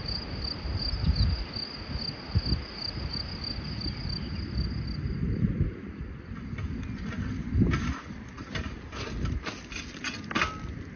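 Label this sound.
charcoal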